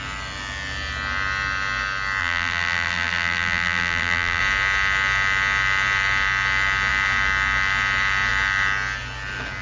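Electric hair clippers running with a steady buzz during a haircut. The buzz grows louder about two and a half seconds in, holds, and drops back near the end.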